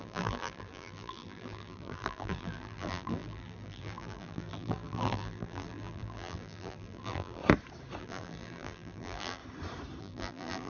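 Phone handling noise: irregular rubbing, scraping and small clicks as the phone is moved about against a window screen, with one sharp click about 7.5 seconds in.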